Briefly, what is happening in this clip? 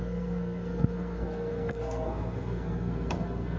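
Steady hum and drone of a Long Island Rail Road M7 electric railcar, heard inside its small restroom.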